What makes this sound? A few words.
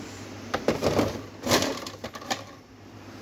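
refrigerator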